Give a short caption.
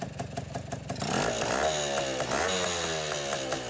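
Vintage Yamaha DT-series two-stroke single-cylinder trail bike kick-started.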